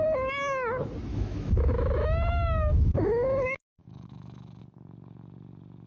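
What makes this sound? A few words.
kitten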